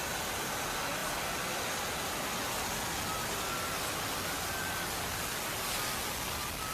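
Loud, steady wall of harsh distorted noise, with faint short tones showing through now and then: the soundtrack of several overlaid logo clips pushed into heavy distortion.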